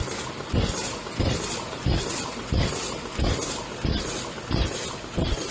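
Paper cup forming machine running, its mechanism thumping in a steady cycle of about three strokes every two seconds, with a short high hiss at each stroke.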